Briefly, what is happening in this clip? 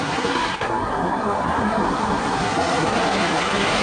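Passenger train running past with a dense rumble that grows steadily louder.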